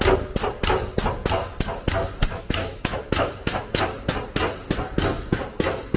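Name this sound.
oil pump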